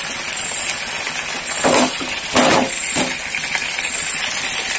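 Fried chicken pieces being tipped into a nonstick frying pan of simmering beetroot and ketchup sauce: three knocks and clinks against the pan about two to three seconds in, the middle one loudest, over a steady sizzle from the pan.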